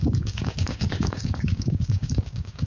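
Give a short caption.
Percussive hand-strike massage on a person's arm.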